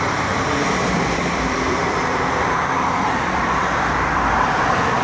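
Steady road traffic noise from passing vehicles, with a deeper low hum swelling in the middle and easing off near the end.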